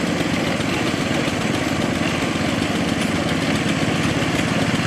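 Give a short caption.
Small gasoline engine running steadily as it drives a McCormick-Deering stationary hay baler, with a few sharp clunks from the baler.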